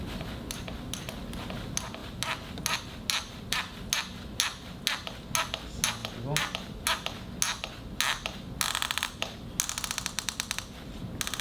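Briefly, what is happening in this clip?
Surgical fixation instrument driving the graft's fixation device into bone.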